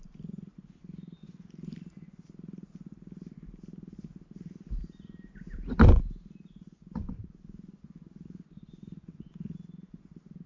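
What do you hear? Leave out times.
A domestic cat purring steadily, close to the microphone, as it is stroked on the head. A few sharp knocks break in.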